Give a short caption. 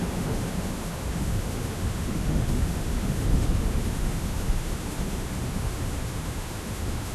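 Steady rain with deep rolls of thunder.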